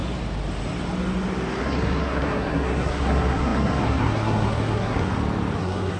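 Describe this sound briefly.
Road traffic on a city street: cars and motor scooters driving past, a continuous engine and tyre rumble that swells and fades as vehicles go by.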